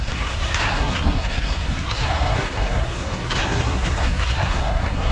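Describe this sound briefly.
Wind rushing over the microphone at speed.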